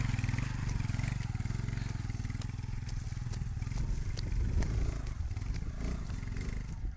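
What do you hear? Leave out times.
Motorcycle engine running at low speed on a rough, rocky dirt track, with scattered clicks of stones under the tyres.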